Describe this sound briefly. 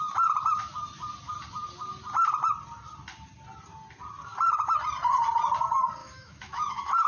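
Zebra dove (perkutut) cooing.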